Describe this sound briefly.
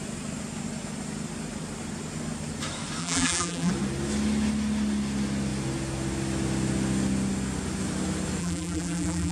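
SW20 Toyota MR2's swapped-in turbocharged 3S four-cylinder engine, with a TRUST T67 turbo, idling steadily.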